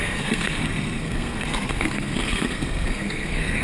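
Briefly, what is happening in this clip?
River current rushing and splashing around an inflatable kayak, a steady wash of water noise.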